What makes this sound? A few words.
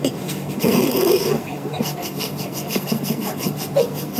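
kitten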